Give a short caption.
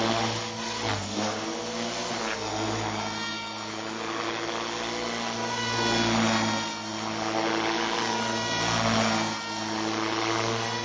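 Align T-Rex 450 SE electric RC helicopter in flight: the brushless motor and spinning rotors make a steady high whine and buzz. The pitch sweeps up and down repeatedly as the helicopter manoeuvres.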